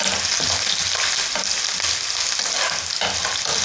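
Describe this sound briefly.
Chopped shallots and coconut slivers sizzling in hot coconut oil in a non-stick pan, stirred with a wooden spatula that scrapes and taps against the pan. The sizzle slowly eases as it goes.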